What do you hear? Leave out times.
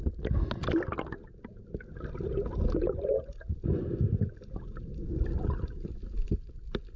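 Water gurgling and sloshing around a spearfisher's camera in the sea, in irregular surges with scattered small clicks.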